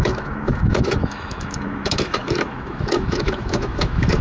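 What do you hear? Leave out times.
Hand pliers working on metal inside a scrapped car's door: irregular sharp clicks and clanks of metal on metal, over a low rumble.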